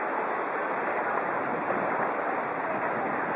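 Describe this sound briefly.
Steady wash of floodwater sloshing and churning around a bicycle's wheels as it rides through knee-deep water.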